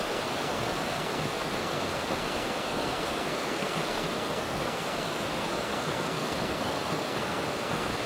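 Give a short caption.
Steady, even rushing of running water, with no distinct splashes or changes.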